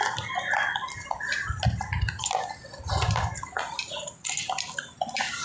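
Rottweiler nibbling and licking at its own foreleg: faint, irregular mouth clicks and smacks.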